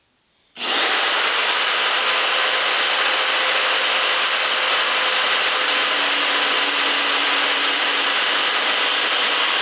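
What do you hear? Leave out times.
Bandsaw cutting through a steel framing square.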